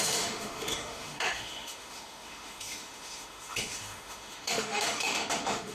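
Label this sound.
dishes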